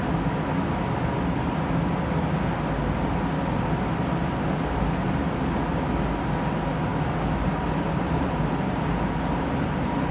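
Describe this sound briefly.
Paint booth ventilation fans running, a steady loud drone with a constant hum and a faint high whine.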